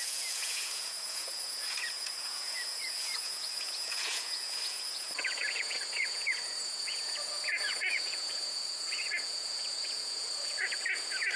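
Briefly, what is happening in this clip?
Rural outdoor ambience: a steady high-pitched insect drone, with clusters of short chirping animal calls and scattered sharp clicks.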